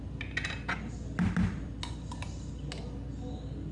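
A glass jar of whole-grain mustard being opened and handled: clicks as its lid is twisted off, then two sharp knocks about one and a half seconds in, and light clinks of a spoon against the jar.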